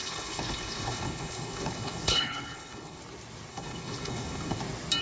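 Sliced onions and whole spices frying in hot oil in a large metal pot, a steady sizzle. A metal ladle strikes the pot with a short ringing clink a little over two seconds in, and again near the end.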